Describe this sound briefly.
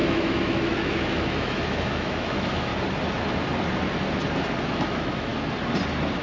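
Passenger coaches of a departing train rolling slowly past, with a steady rumble of wheels on rails.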